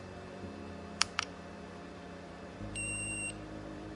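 An i2C Face ID programmer's buzzer gives two short blips a little over a second in, then one steady beep of about half a second near the end. The beep signals that the data write to the Face ID flex has finished successfully.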